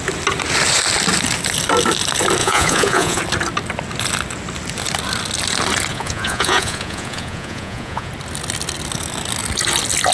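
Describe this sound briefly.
Water sloshing and splashing as raw chicken liver is rinsed by hand in a metal bowl, with small clicks of the pieces against the bowl.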